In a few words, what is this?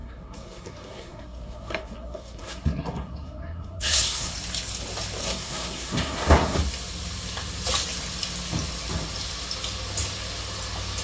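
frying food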